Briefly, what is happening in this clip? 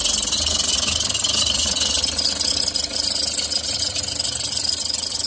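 Toyota Grandia van engine idling, heard close up at the front accessory belt drive: a steady low hum under a loud hiss-like whir.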